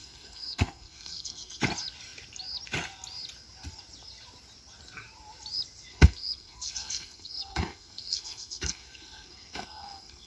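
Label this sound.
hoe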